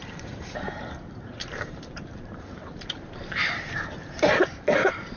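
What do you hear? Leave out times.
Coughs and throat clearing, with sips and sharp clinks of steel plates and cups, during a meal around a fire.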